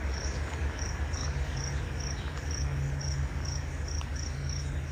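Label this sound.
cricket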